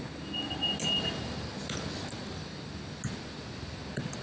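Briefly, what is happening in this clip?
Computer keyboard keystrokes: faint, irregular clicks, a dozen or so spread out with short pauses between them.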